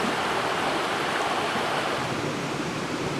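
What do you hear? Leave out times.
Small mountain stream running over rocks.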